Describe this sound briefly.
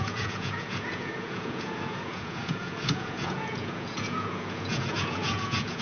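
Boiled potato being grated on a stainless-steel box grater.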